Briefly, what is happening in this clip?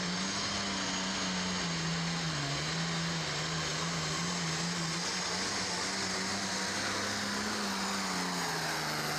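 Turbocharged diesel engine of a Farmall pro farm pulling tractor running flat out while dragging the weight sled, a steady high engine note that wavers and dips slightly.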